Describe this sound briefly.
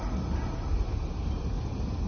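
Outdoor summer ambience: a steady high insect drone.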